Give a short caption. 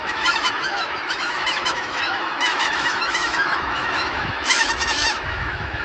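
A large flock of greater white-fronted geese calling overhead in flight: a continuous chorus of many overlapping high honks and yelps, with a few louder calls standing out.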